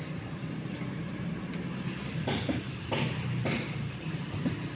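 Sharp metal clicks from steel pry-bars levering down the valve springs on a Fuso 6D16 cylinder head while the valve keepers are seated. There are a few faint clicks, then three louder ones in quick succession past the middle, over a steady low mechanical hum.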